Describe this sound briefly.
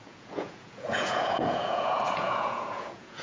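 A man's long, noisy breaths of effort, three in a row, as he strains at a seized screw with a hand tool.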